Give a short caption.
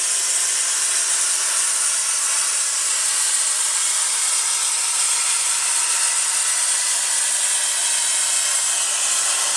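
PlasmaCam CNC plasma cutter cutting 2 mm 316 stainless steel sheet.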